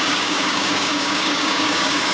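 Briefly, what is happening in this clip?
Large band sawmill running steadily, its blade sawing a long board from a log: an even mechanical hum with a constant hiss of cutting, not changing in pitch or level.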